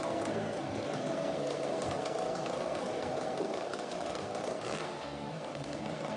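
Chainsaw running steadily, cutting into a log.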